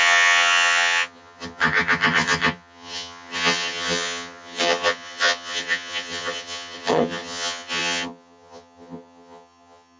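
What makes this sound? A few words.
vacuum cleaner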